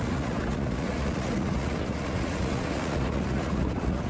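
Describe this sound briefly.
Steady wind rushing over the microphone, over the engine and tyre noise of travelling close behind a moving intercity bus.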